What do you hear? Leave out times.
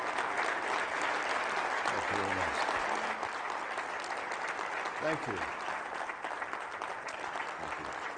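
A large audience applauding at length.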